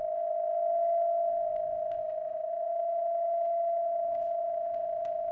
Havenkant, Leuven, Belgien - Leuven - Maaklerplek - sound installation
Near the street side of the Havenkant - the sound of a sound installation by Amber Meulenijzer entitled "Saab Sculpzure VI" - part of the sound art festival Hear/ Here in Leuven (B).The sound of an old Saab car with several speakers on top of the roof.
international sound scapes & art sounds collecion
Vlaanderen, België / Belgique / Belgien, 23 April 2022